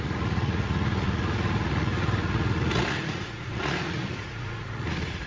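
Suzuki DR650's single-cylinder four-stroke engine running steadily, then blipped with the throttle about two and a half seconds in, revs rising and falling. It is running on its cleaned original carburetor jets after a rebuild, and the smaller jets had left it short of fuel and bogging.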